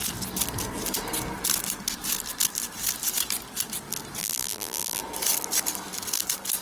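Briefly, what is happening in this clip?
Scissors snipping through a folded stack of tissue paper, many short crisp cuts one after another, with the paper crinkling as it is handled.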